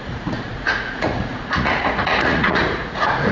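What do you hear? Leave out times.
Scattered metal clanks, knocks and clicks, a few with a short ring, from handling a heavy rear leaf spring and its mounting hardware under a car on a lift.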